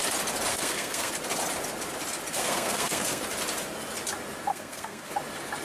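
Road and engine noise inside a moving Scania K360 coach, swelling and easing a few times. From about four and a half seconds in there is a light, regular tick roughly every two-thirds of a second.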